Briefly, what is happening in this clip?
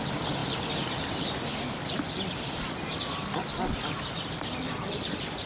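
Outdoor zoo ambience.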